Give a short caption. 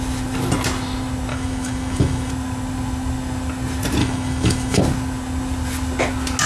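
Scattered light clicks and knocks from tools and small parts being handled on a workbench, over a steady faint hum.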